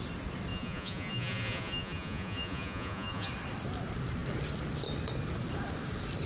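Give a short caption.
Insects, likely crickets, chirping in a steady, evenly pulsing high chorus over a low outdoor rumble, with a few faint clicks.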